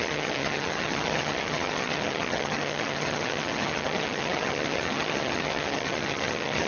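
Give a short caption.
Heavy tropical downpour on a paved street: a steady hiss of rain pouring down and splashing on wet, puddled pavement.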